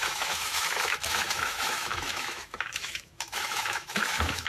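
Folded paper slips rustling and clattering as a hand stirs them around in a plastic bowl, with a short pause about three seconds in.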